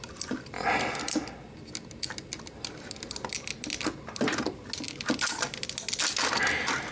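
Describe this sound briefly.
Plastic parts of a Transformers Voyager-class Fallen action figure clicking and snapping as it is handled and transformed: irregular small clicks of joints, panels and pegs being moved into place.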